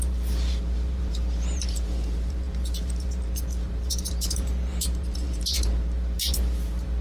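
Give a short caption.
Computer keyboard being typed on.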